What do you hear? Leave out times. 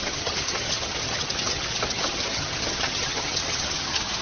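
Hail and rain falling steadily on the ground: a dense, even patter with many small sharp taps.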